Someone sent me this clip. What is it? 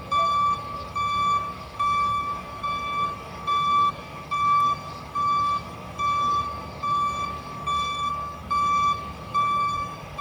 Sound effects > Other mechanisms, engines, machines
Cosntruction site truck reversing
The unmistakable beep of a heavy truck reversing, echoing through the bustling energy of a construction site
heavy, site, construction, reversing, truck